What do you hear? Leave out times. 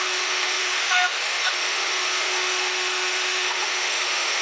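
Router mounted under a router table, running steadily at high speed with a constant whine while box joints are cut on a box-joint jig.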